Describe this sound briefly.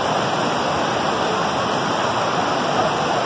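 Rushing water of a river cascade pouring over rocks, a steady noise of white water.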